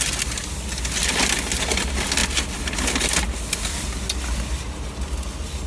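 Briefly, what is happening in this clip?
Steady low rumble inside a parked car's cabin.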